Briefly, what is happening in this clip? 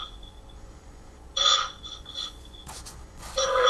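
Ghost box (spirit box) sweeping through radio stations, heard over a video call.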